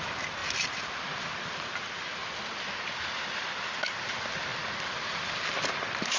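Split firewood pieces being set down onto stones in a fire pit: about four sharp wooden knocks spaced several seconds apart, the loudest a little after three and a half seconds in, over a steady background hiss.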